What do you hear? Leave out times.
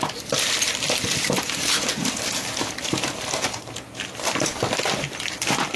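Plastic zip-lock bags crinkling and rustling as they are rummaged through, with scattered small clicks and taps.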